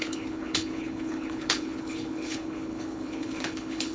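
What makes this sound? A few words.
hum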